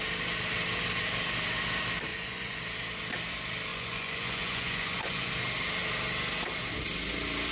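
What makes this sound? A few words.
transfer switch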